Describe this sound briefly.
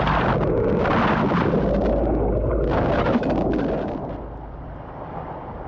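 Loud, rough rush of water churning and bubbling over a camera held underwater at a moving sailboat's bow.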